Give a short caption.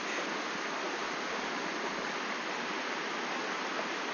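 Small waterfall pouring into a shallow plunge pool: a steady rush of water, broken by a few brief splashes from a large dog wading in it.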